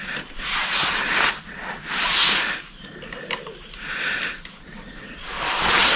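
Handling noises during a tyre-pressure check on a small motorbike: about four short scuffing, hiss-like noises and a single click, each rising and fading.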